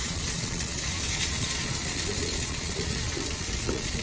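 Slices of eggplant sizzling steadily in hot oil in a skillet.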